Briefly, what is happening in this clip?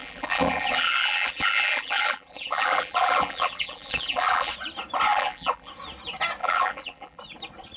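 Chickens clucking as they feed on scattered cabbage leaves: a steady run of short calls.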